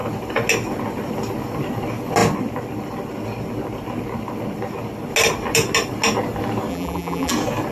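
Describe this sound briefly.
A metal spatula clinking against the cooking pot and a plate as boiled chicken pieces are lifted out and set down. The clinks are scattered.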